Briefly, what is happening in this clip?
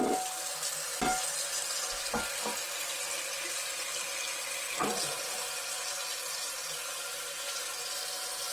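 The abrasive side of a sponge scrubbing salt and a little soap around a Lodge cast iron skillet, in short strokes that stop and start. After a brief pause a kitchen tap runs steadily onto the pan.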